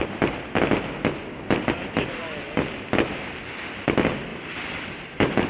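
Aerial fireworks bursting in rapid, irregular succession: sharp bangs about two a second, over a continuous crackle and hiss from the burning stars.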